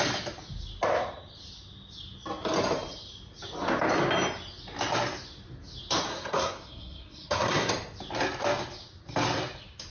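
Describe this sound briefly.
Metal cutlery clinking as spoons and forks are dropped one by one into a plastic cutlery tray in an open kitchen drawer: a long run of short, sharp, irregular clinks.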